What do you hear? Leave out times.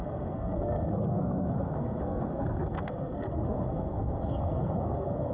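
Jet aircraft flying past in the air, a steady low rumbling roar that swells and fades slightly.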